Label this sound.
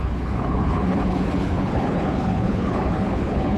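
ventilation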